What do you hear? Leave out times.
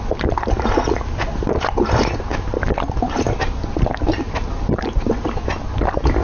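Close-miked drinking: sipping and gulping a seed-filled drink from a glass spout, with irregular wet mouth clicks and swallows.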